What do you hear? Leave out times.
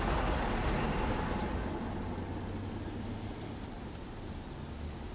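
City street traffic noise.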